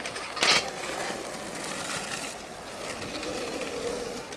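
Skateboard rolling along with a steady wheel rumble, and two sharp clacks within the first second.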